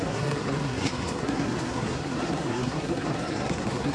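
Steady rumble of a vehicle's engine and road noise heard from inside the moving vehicle, with a brief click about a second in.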